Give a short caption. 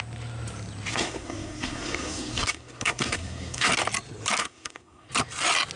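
A small flat-bladed hand digging tool jabbing and scraping into dry, crumbly soil and clods: a run of irregular sharp strikes and gritty scrapes.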